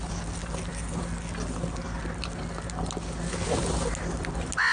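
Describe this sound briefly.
House crows cawing.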